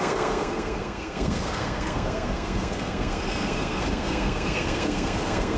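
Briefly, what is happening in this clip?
R46 subway train pulling into the station and braking.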